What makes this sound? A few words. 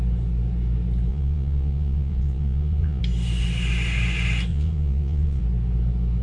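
vaping breath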